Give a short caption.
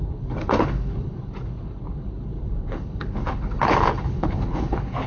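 Hard plastic clicking and knocking as a toy quadcopter and its moulded plastic packaging tray are handled: scattered light clicks, with a few louder clattering knocks.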